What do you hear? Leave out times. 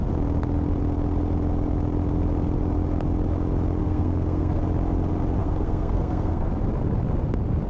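Motorcycle accelerating hard through the gears.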